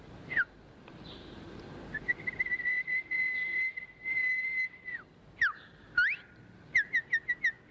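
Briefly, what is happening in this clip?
A person whistling bird-call imitations: short chirps and falling slides, one long held note.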